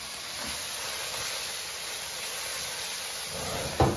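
Sliced chicken sizzling in hot oil in a wok, a steady hiss. About four seconds in, a short loud burst as flames flare up over the wok.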